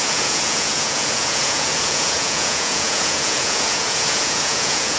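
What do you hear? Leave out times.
Ferry propeller wash: a loud, steady rush of churning water as the M/V Chetzemoka's propellers drive it away from the dock, with a faint steady hum underneath.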